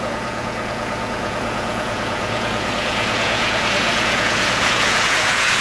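A vehicle driving past close by through slush on a snowy road, its tyre hiss swelling to its loudest about five seconds in, over the steady low hum of an idling city bus engine.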